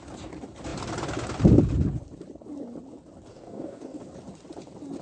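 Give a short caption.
A flock of homing pigeons cooing, low repeated coos.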